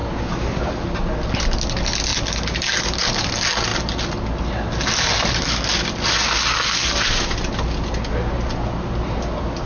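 Foil trading-card pack wrapper crinkling and tearing as the pack is ripped open and the wrapper handled. It comes in a run of crackly bursts over several seconds, loudest for a second or so past the middle, then dies away to faint room noise.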